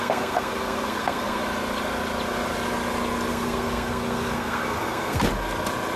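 Car engine idling steadily, heard from inside the cabin, with a few clicks as the passenger door is opened and a heavy thump about five and a half seconds in as the door is shut.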